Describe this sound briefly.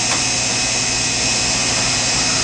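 Steady electric motor hum of a Sherline-based miniature CNC cam grinder running as its program moves the slides.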